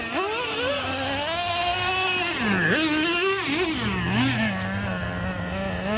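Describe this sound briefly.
Traxxas Revo 3.3 nitro RC monster truck's small two-stroke glow engine, revving up and down as the throttle is worked.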